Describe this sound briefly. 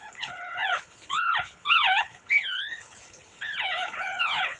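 Newborn Coton de Tulear puppies squealing and whimpering as they are handled: a quick run of short, high cries that bend up and down in pitch.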